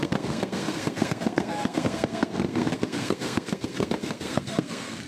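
Fireworks going off: a dense, rapid run of many sharp pops and bangs, thickest in the middle and thinning out near the end.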